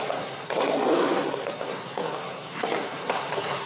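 Footsteps and small knocks of people moving about a room, with rustling, over a steady low hum.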